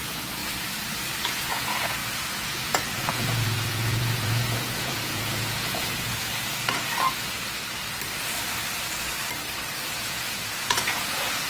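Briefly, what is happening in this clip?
Vegetables frying over a low flame, stirred with a ladle in a hot pan: a steady sizzle, with the spoon scraping and clicking against the pan now and then.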